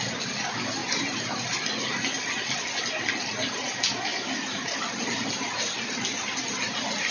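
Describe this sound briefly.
Steady rush of flowing water, an even hiss with no distinct events.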